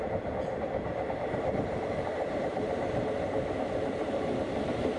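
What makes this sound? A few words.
train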